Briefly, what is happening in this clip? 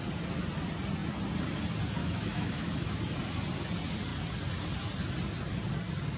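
Steady rushing background noise with a low rumble and no distinct events.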